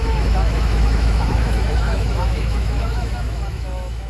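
Cabin noise of a moving bus heard from inside: a steady low rumble from the engine and road.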